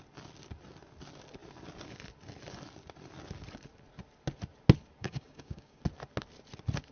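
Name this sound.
slime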